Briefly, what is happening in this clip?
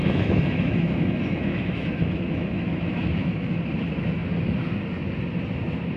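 Union Pacific freight train cars, the last a dome passenger car, rolling past with a steady rumble of steel wheels on rail and a steady low hum.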